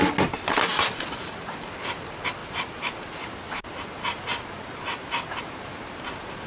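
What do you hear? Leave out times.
Felt-tip marker drawing on a polystyrene foam food tray.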